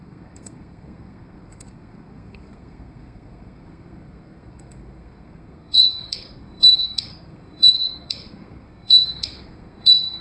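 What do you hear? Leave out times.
Buzzer of a Bluetooth Low Energy alarm tag (Orb 50) sounding its alarm.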